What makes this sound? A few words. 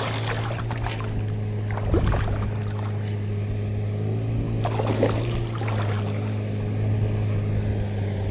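fish splash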